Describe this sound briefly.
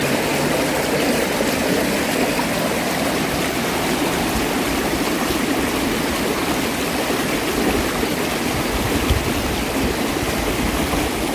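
Creek water rushing over rapids, a steady, even rush of moving water.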